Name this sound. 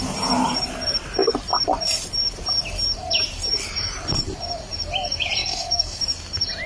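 animal call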